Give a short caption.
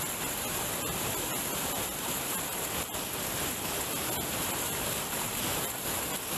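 Stream water rushing down small cascades over boulders in a steady, even rush.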